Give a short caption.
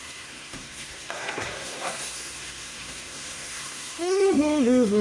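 Butter and oil sizzling in a skillet as chopped onion is scraped in off a wooden cutting board with a fork, with a few clicks of the fork on the board.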